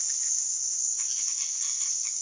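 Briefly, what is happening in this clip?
Steady, high-pitched chorus of insects in tropical woodland.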